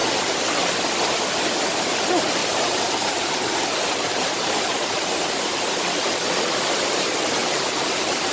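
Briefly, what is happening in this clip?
Creek water pouring over a small waterfall: a steady, loud rush of falling water.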